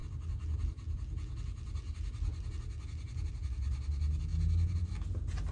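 A soft-core colored pencil scratches on paper with rapid, even strokes as a swatch box is shaded in, stopping about five seconds in. A steady low hum runs underneath.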